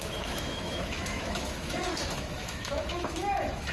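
Fully involved apartment fire burning: a steady rushing noise with scattered sharp crackles and pops from the burning structure. Faint distant voices are mixed in.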